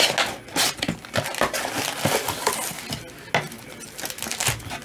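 A 2021-22 Select NBA hobby box being opened by hand: cardboard and foil-wrapped card packs rustling and crinkling, with a few sharp snaps and taps scattered through.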